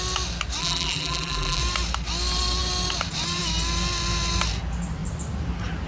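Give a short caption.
Small electric gear motor of a home-made toy tractor whining steadily as it pulls a cultivator through soil. The pitch shifts a little as the load changes, and the whine breaks off with clicks several times.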